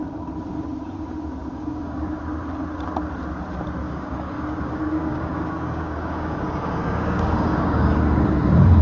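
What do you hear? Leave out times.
Road traffic heard from a moving bicycle.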